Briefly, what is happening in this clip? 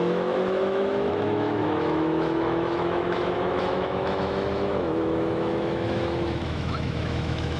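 Audi RS Q8 twin-turbo V8 and Nissan GT-R Nismo twin-turbo V6 launching side by side in a drag race and accelerating hard through the gears, the engine pitch climbing and dropping back at each upshift.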